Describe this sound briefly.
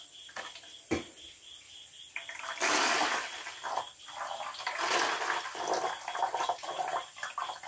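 Fermented fruit juice being strained.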